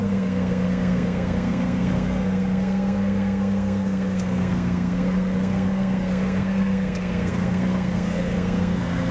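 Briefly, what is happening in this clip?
Off-road 4x4's engine heard from inside the cab while driving a muddy track. The revs rise and fall several times.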